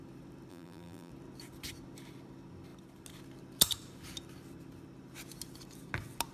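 Small metallic clicks and scrapes of steel parts in a Tanfoglio Stock 3 pistol frame as the trigger pin is wiggled into place by hand. The sharpest click comes about three and a half seconds in and two more near the end, over a steady low hum.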